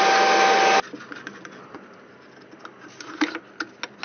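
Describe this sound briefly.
Angle grinder with a cutting disc, mounted on a sliding tile-cutter jig, cutting through a tile.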